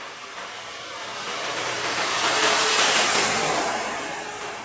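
A vehicle driving past close by: the noise swells to a peak a little past halfway and then fades away.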